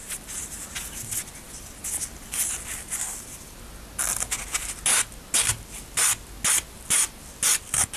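Abrasive sanding sponge rubbed over a small brass lighter part: faint scratching at first, then about halfway in a run of about seven quick, louder strokes, about two a second.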